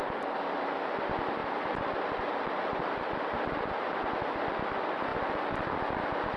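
Wind rushing over the microphone of an RC plane's onboard camera in flight: a steady hiss with rapid low buffeting.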